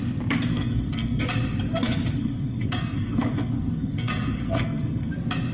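Baileigh kick shrinker being kicked repeatedly, its jaws clacking sharply about twice a second as they bite and gather the 18-gauge cold-rolled steel panel, over a steady low hum.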